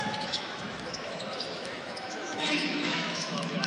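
A basketball being dribbled on a hardwood court during play, its bounces faint over the murmur of an arena crowd.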